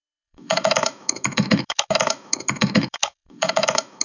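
Computer keyboard typing: quick runs of keystroke clicks with short pauses between them, starting about half a second in.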